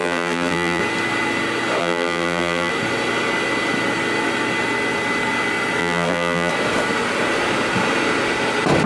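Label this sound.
background hum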